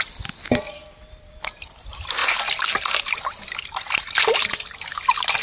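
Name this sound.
water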